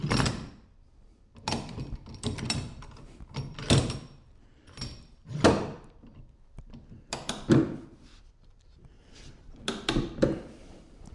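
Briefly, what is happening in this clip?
A small wooden block shifted and set down on a Valchromat board: about a dozen short wood-on-board scrapes and knocks at uneven intervals.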